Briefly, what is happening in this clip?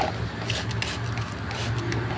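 Dirty motorcycle drive chain clinking and scraping as it is handled in a plastic basin, with short sprays from a trigger spray bottle of engine cleaner, over a steady low hum.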